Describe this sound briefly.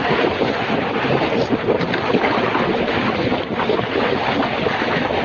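Steady wind noise on the microphone, with water washing past the hull of a felucca under sail.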